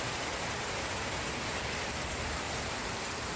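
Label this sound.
rain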